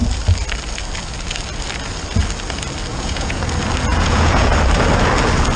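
A car driving past on a gravel track, its tyres crunching on the gravel, growing louder to pass close by about four and a half seconds in and then fading, over a steady low wind rumble on the microphone.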